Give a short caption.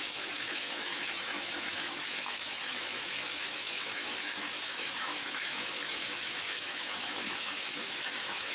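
Steady, even rush of cascading water, with no breaks or changes.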